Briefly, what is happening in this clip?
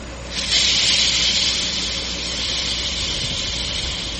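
A person breathing out in a long, steady hissed 'sss' as a breath-control exercise, pushing the air out in one even stream.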